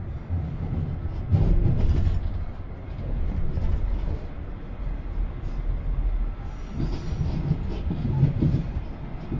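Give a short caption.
London Underground Jubilee line train heard from inside the carriage as it runs over the crossover points onto the northbound line.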